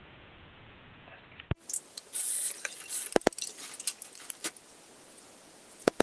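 Steady recording hiss for about two seconds, then toothbrushes and toothpaste tubes handled at a bathroom sink: scattered sharp clicks and knocks, and a brief hiss about half a second after the change.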